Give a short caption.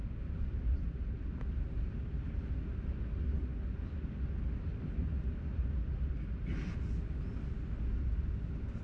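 Steady low rumble of an ES2G "Lastochka" electric train running along the line, heard from inside the car, with a few brief high clicks now and then.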